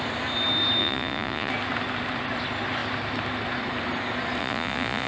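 Double-decker coach's diesel engine running steadily as the bus pulls slowly across the yard, a low hum. A high-pitched beep sounds a few times near the start.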